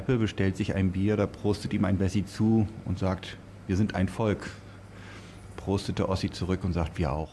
schattin - im waldhotel
Produktion: Deutschlandradio Kultur/Norddeutscher Rundfunk 2009
Lüdersdorf, Germany, 8 August 2009, 21:55